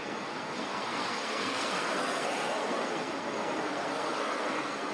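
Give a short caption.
Steady rushing outdoor background noise, like distant traffic or wind.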